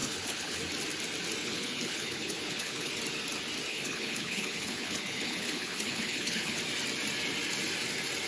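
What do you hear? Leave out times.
N gauge model trains running on layout track: a steady, even rushing rattle of small wheels on the rails.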